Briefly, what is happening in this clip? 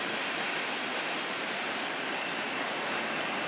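Freight cars of a CN freight train rolling past on steel rails: a steady rush and rumble of wheels on track, with a faint thin high tone over it.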